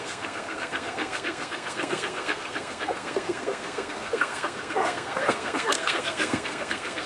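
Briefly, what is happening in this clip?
Australian Shepherd mother dog panting in a fast, even rhythm, faintly.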